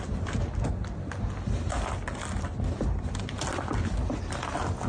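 Upholstered foam seat and bed cushions being lifted and laid onto a camper van's bed platform: soft bumps and rustling, with a few light knocks about two seconds in and around four seconds in.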